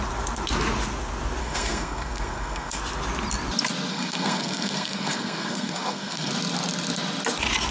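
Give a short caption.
Light clicks and taps of hard plastic as a 3D printed dashboard part and a micro servo are handled and pressed together.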